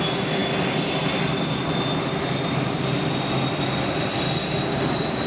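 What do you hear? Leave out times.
Class 43 High Speed Train diesel power car pulling away, its engine working hard.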